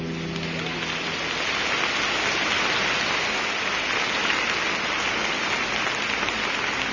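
Audience applauding, the clapping swelling over the first couple of seconds and then holding steady.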